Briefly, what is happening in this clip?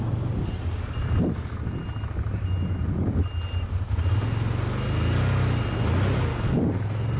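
Snowmobile engine running and changing pitch as it is worked.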